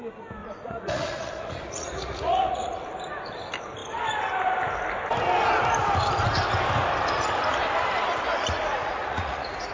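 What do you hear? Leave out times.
Basketball game sound in an arena hall: a ball bouncing on the hardwood court amid general crowd noise.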